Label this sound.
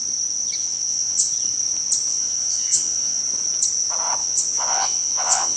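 trogon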